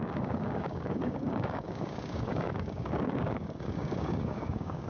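A vehicle driving along a rough dirt track, with its running noise and heavy wind buffeting on the microphone. A few short high chirps come in near the end.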